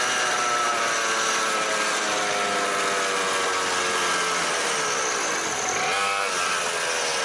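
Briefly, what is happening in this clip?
Go-kart engine heard from on board, its pitch climbing along the straights and falling away as it slows for corners.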